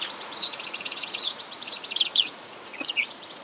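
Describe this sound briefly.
A brood of young chicks peeping constantly in quick high chirps, with a broody hen clucking low now and then. Scattered short clicks are heard among the peeps.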